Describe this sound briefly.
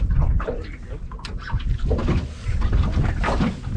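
Wind buffeting the microphone in a steady low rumble.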